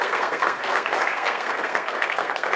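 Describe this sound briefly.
Audience applauding.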